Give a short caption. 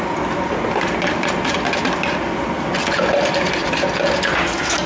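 Irregular clicks and light knocks of kitchen handling as an iced coffee is mixed in a plastic cup: a spoon tapping the cup, and a bottle and cup being picked up and set down.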